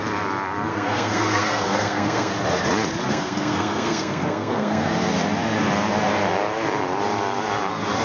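Motocross sidecar outfits' engines running hard under racing throttle, the pitch rising and falling continuously as the riders open and close the throttle.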